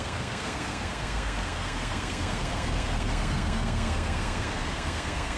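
Steady rushing of flowing water, with a low rumble that swells about halfway through.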